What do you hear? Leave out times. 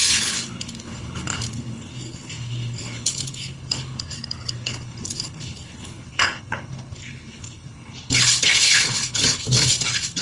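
Flaxseeds dry-roasting in a metal kadai, stirred with a silicone spatula.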